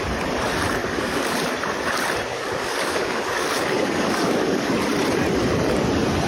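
Shallow sea surf washing in over bare feet at the water's edge, with wind buffeting the microphone.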